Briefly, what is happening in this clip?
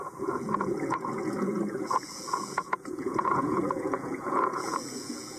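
Scuba diver breathing through a regulator underwater. Each inhale is a short hiss and each exhale a longer bubbling rumble.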